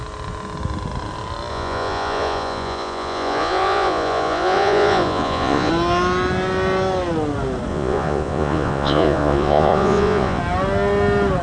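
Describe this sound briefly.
The engine of a radio-controlled Edge 540 aerobatic model plane with a can muffler, running as the plane flies overhead.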